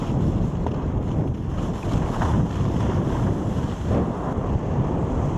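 Wind buffeting the microphone of a downhill skier's action camera in a steady low rumble, with skis sliding over snow underneath.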